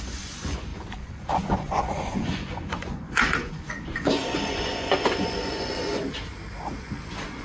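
A sharp click, then the motorcycle's electric fuel pump whirring steadily for about two seconds as it primes on ignition-on.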